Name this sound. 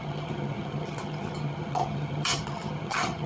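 water tap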